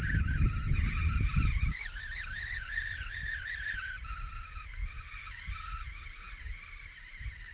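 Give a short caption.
Baitcasting reel being wound in to retrieve a lure, its gears giving a wavering high whine that rises and falls with the turns of the handle.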